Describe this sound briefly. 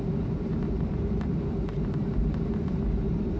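Steady engine drone heard from inside a vehicle moving slowly over the ground: a constant low rumble with a held mid-pitched hum.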